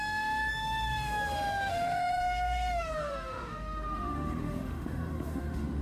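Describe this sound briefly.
Siren wailing in slow cycles.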